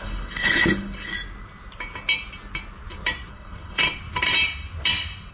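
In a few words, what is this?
cordless drill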